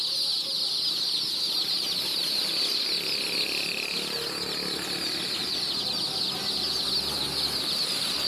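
A large flock of domestic chicks peeping all at once: a dense, steady chorus of high, short, falling cheeps.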